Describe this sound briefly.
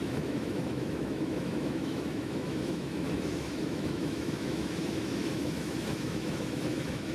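Steady running noise of an n-Wagen passenger coach rolling at speed: an even rumble of wheels on the rails.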